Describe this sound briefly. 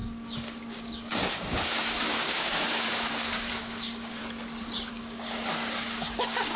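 A person plunging into a backyard swimming pool.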